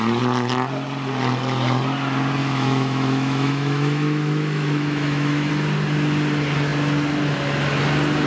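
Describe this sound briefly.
Pickup truck engines at full throttle pulling a weight-transfer sled.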